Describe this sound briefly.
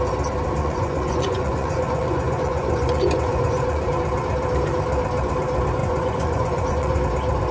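A machine running with a steady hum and low rumble, with a few light metallic clicks from a wheel wrench on a truck wheel's nuts.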